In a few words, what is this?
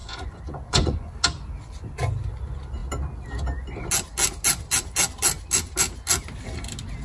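ratchet spanner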